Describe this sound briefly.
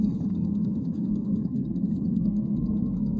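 Steady low hum and rumble of a Bogdan T701.10 trolleybus, heard from inside the passenger cabin, with a faint high whine coming and going.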